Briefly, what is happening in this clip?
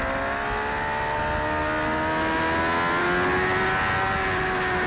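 Suzuki GSX-R600 K4's inline-four engine heard onboard at track speed, its revs climbing under acceleration and dropping back several times.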